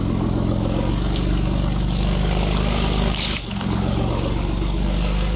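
2008 Mitsubishi Endeavor's 3.8-litre V6 running steadily at low speed, with tyres rolling over a leaf-covered dirt trail. A brief hiss a little past halfway.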